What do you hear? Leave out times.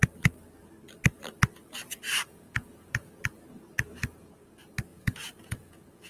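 Stylus tapping and scraping on a tablet screen during handwriting.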